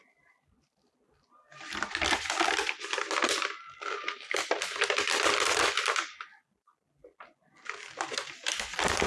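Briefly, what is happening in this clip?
Large fold-out paper user manual being unfolded and handled.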